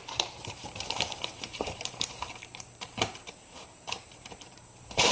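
A white paper Baskin-Robbins bag crinkling and rustling as a hand moves it and the cat noses at it: a run of short, sharp crackles, with a louder burst of rustling near the end.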